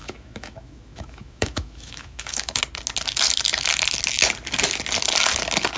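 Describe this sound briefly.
Foil wrapper of a hockey card pack being torn open and crinkled.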